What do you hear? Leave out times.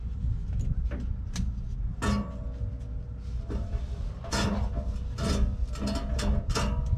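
Scattered knocks and clanks of exhaust pipe and muffler being worked into place under a truck, a few of them ringing briefly, over a steady low rumble.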